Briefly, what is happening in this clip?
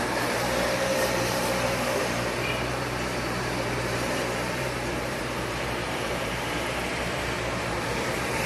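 Baroness LM320AF ride-on four-wheel mower running steadily, its engine humming as the cutting deck mows through tall grass.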